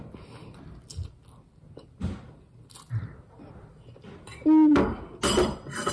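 Eating sounds: soft chewing of pasta with a few light clinks of a fork against a small steel bowl. About five seconds in comes a short, loud, pitched vocal sound, followed by loud rustling and handling noise.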